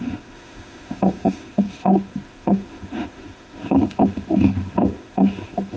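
Someone moving waist deep through a reed marsh: water sloshing and reed stems brushing, in a string of short, irregular knocks and splashes.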